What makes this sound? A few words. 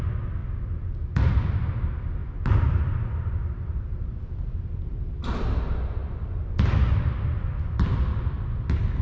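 basketball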